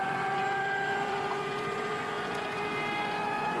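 Radio-controlled model floatplane's motor droning steadily in flight, one held pitch with its overtones.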